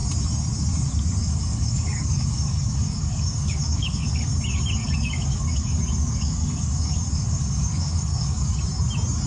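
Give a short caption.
Insects outdoors.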